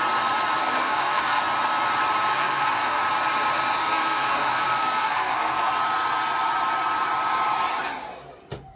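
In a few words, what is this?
hair dryer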